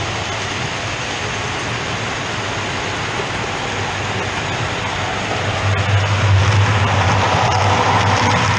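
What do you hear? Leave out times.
OO gauge model trains running on the layout.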